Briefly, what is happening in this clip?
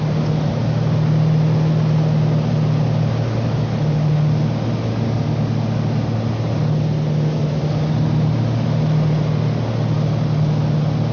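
Small aircraft in flight, heard from inside the cabin: a loud, steady low engine drone over an even rush of noise.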